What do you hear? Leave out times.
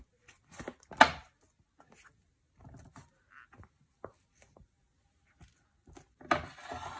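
Spatula scraping chocolate mousse from a bowl into a silicone piping bag.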